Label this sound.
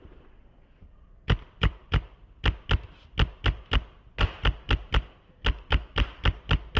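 paintball marker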